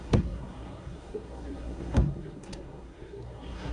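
Trunk lid of a Daewoo Nexia slammed shut twice, two loud thuds about two seconds apart, followed by a couple of small clicks.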